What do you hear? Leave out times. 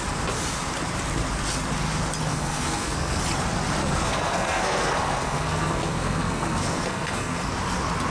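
Pork chop steaks sizzling in oil on a flat-top griddle, with scattered sharp clicks and scrapes of a metal cleaver blade on the griddle as the meat is pressed and turned. A low steady hum runs underneath.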